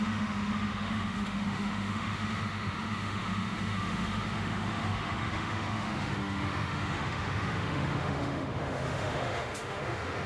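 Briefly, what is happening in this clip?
Tractor engine running steadily under load while a front-mounted mulcher chops through tall grass and weeds, a low engine drone under a dense rushing whirr from the rotor.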